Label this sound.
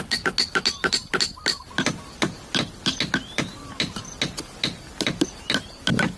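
knocking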